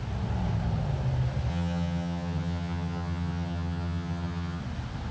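Low rumble of road traffic, swelling about half a second in as a vehicle passes, then settling to a steady hum.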